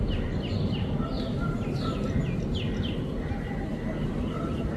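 Birds calling in short, quick falling chirps, a few a second and busiest in the middle, over a steady low rumble of outdoor background noise.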